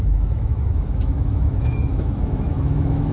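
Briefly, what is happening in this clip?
Vehicle engine and road noise heard inside the cabin while driving.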